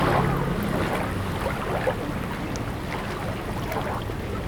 Waves and tides
Zoom H2n MS +XY